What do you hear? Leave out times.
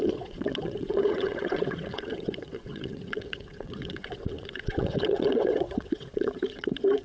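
Water sloshing and bubbling around an action camera held underwater, with many small clicks.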